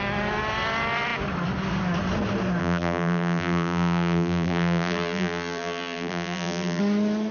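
Rally car engine at high revs, its pitch dropping and climbing several times with gear changes as the car takes a bend, with some tyre noise.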